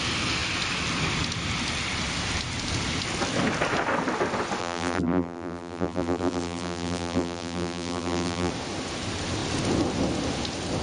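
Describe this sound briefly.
Thunder rumbling over steady rain.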